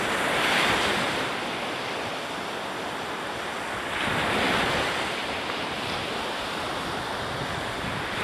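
Steady rushing of coastal wind and sea surf, with wind buffeting the microphone. It swells twice, about half a second in and again about four and a half seconds in.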